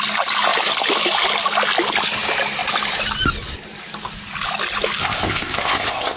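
A small hooked fish splashing at the water's surface beside the boat as it is reeled in on a spinning rod, heard as scattered splashes and ticks. A single thump comes about three seconds in.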